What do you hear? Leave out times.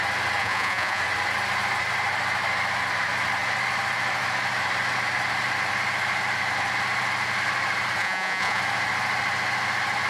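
2004 Yamaha V Star 650 Classic's air-cooled V-twin starting.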